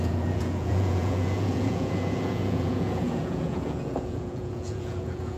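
Motor grader's diesel engine running as the machine drives slowly past, a steady low hum that fades gradually.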